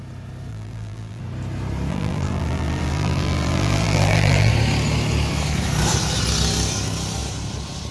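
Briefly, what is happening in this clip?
Trailmaster Mini XRX go-kart's Lifan 168F single-cylinder 5.5 hp petrol engine running steadily as the kart drives.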